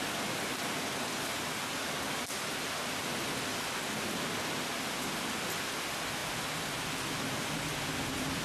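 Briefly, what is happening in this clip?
Summer downpour.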